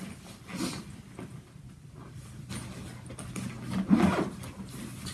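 Soft rustling and rubbing of a fabric duffel bag and its side pocket being handled, with a few light knocks, over a faint steady low hum.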